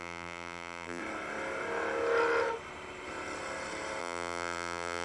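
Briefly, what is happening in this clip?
Wood lathe running while a hand-held turning tool cuts the spinning spatula handle to a taper.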